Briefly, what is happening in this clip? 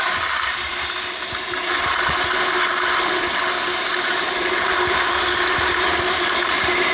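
Skis sliding and scraping over packed, groomed snow on a downhill run, a hiss that rises and falls in loudness through the run.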